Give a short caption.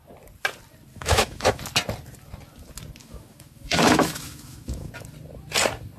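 A long-handled hoe chopping into and scraping a packed dirt floor.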